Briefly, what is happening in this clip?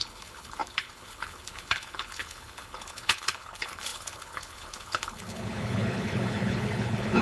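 An egg frying in hot oil, a soft sizzle with many sharp irregular pops and spits.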